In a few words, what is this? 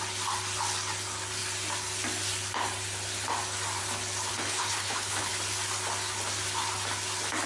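stirring food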